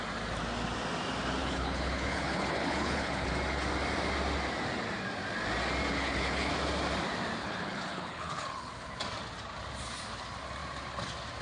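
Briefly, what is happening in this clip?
Garbage truck's diesel engine running as it drives slowly along.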